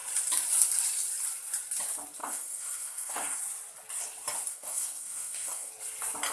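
Chopped onions sizzling in hot oil in a kadai as a steel slotted ladle stirs them, scraping and knocking against the pan with each stroke. The sound cuts off suddenly near the end.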